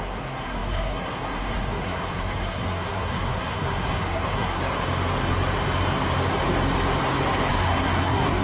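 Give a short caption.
NE 81 diesel railcar pulling through the station past the listener.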